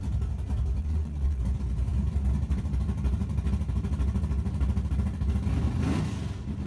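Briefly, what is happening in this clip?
A big-rim donk's engine idling with a heavy low rumble at the starting line.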